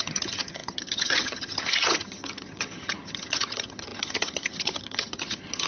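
Plastic crinkling and a quick run of light clicks as trading cards and a clear plastic card sleeve are handled, with the loudest crinkles a little over a second in and around two seconds in.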